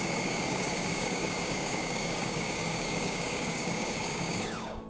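Electric food chopper's motor running at a steady high whine as its blades chop shallots, garlic and chillies, then spinning down with a falling pitch about four and a half seconds in.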